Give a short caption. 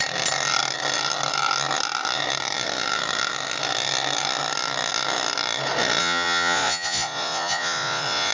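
Two metal spinning battle tops whirring and ringing as they spin together in a ceramic plate.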